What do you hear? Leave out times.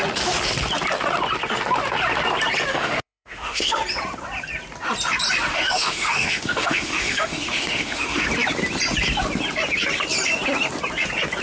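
A flock of free-range chickens and Muscovy ducks feeding together from a pan: a busy patter of pecking clicks and scrabbling, clucking and bursts of wing flapping.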